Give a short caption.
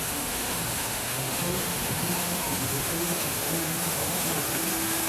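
Outdoor town-square ambience heard from above: a steady, even noise with faint voices and vehicle engines in the distance.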